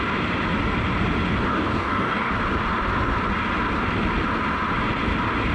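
Honda CRF250L's single-cylinder four-stroke engine running steadily at cruising speed, heard through a helmet-mounted camera together with wind rush and road noise.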